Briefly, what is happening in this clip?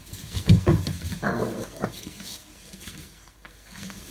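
Four-week-old Entlebucher Mountain Dog puppies vocalizing in scattered short bursts.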